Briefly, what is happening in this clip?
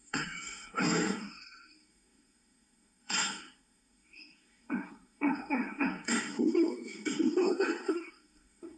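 A man laughing hard.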